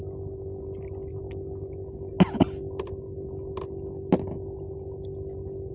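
A few sharp knocks and clicks of fishing gear being handled in an inflatable boat: two close together about two and a half seconds in, then another near four and a half seconds. Underneath runs a steady hum with a high, even hiss.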